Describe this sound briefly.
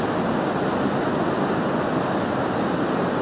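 Steady rush of river water flowing at a weir, an even noise without pauses or knocks.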